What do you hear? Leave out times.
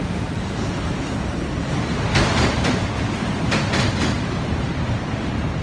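Union Pacific autorack freight cars rolling past with a steady rumble of steel wheels on rail.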